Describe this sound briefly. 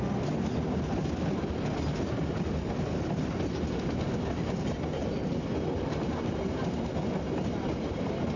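Diesel-hauled KAI passenger train passing close by. Its coaches' wheels run over the rails in a steady, loud rumble.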